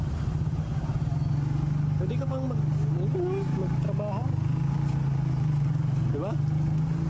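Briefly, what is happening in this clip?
A steady, loud, low engine hum, as of a motor vehicle idling close by.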